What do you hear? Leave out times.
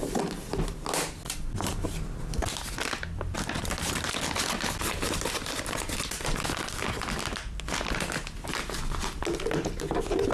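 Plastic snack packaging crinkling and tearing as it is handled and opened, with dense small clicks and rustles.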